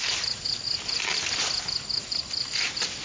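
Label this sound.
insect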